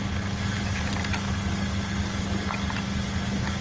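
Car engine idling, a steady low hum heard from inside the cabin, with a few faint ticks.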